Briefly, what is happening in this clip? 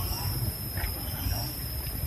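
Insects singing a faint, steady high-pitched drone, with scattered brief soft sounds underneath.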